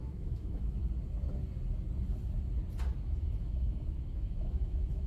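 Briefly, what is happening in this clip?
Steady low rumble of a car rolling slowly over a paved driveway, heard from inside the cabin.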